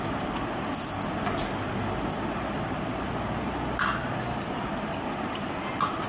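Scattered light clicks and taps from a marker and a steel ruler being handled and set down on a tabletop, over a steady background hiss. The sharpest tap comes a little past halfway, and a softer one follows near the end.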